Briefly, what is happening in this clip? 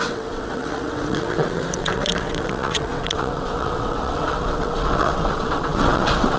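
Irizar i2e electric bus standing at a stop, humming steadily over street noise.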